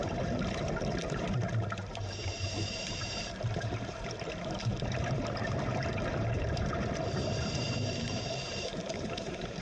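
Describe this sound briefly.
Scuba divers breathing through their regulators underwater.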